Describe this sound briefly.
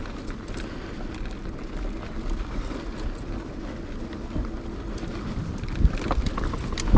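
Riding noise of a bicycle in motion.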